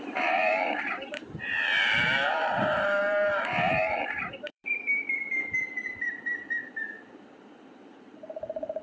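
Cattle mooing: several drawn-out calls over the first half. It cuts off abruptly, followed by a single falling whistle-like call and, near the end, a rapid pulsing sound.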